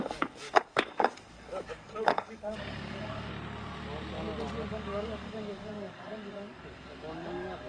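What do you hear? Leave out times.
Concrete interlocking paving stones clacking and knocking against each other as they are laid by hand, an irregular run of sharp hard knocks.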